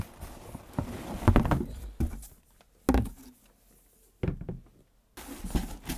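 Cardboard shipping box being handled: flaps rustling and several knocks and thuds about a second and a half apart as things are moved in and out of it.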